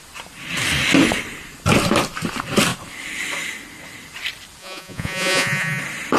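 Telescope eyepieces and their plastic cases being handled in a tissue-packed cardboard box: a few sharp clicks and knocks, the loudest about half a second in, with soft rustling between.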